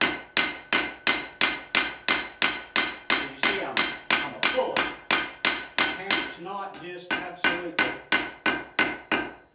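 Blacksmith's hammer striking red-hot horseshoe iron on an anvil, about three ringing blows a second with a couple of brief pauses. The iron is being squared up and drawn out into a letter-opener blade.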